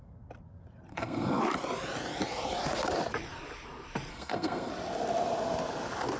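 Skateboard riding a concrete drainage ditch: polyurethane wheels rumbling on rough concrete, broken by several sharp board slaps on the concrete. The loudest comes about four seconds in as the board lands after a trick, then a steadier rolling hum.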